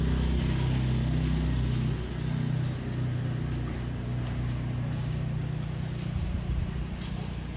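An engine running steadily, louder for the first two seconds, then dropping and running on more quietly, with a few faint clicks near the end.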